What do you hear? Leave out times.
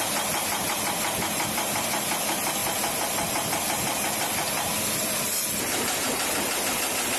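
Hydraulic breaker on a Caterpillar excavator hammering stone masonry in rapid, steady blows, over the excavator's diesel engine running under load.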